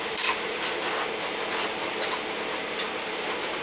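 Small clicks of a plastic airsoft G36C body being handled as its takedown pins are worked out: one sharper click about half a second in, then a few faint ticks.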